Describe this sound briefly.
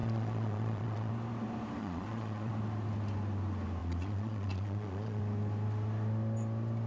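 Hyundai Genesis Coupe 2.0's turbocharged four-cylinder engine driving under load through a manual gearbox.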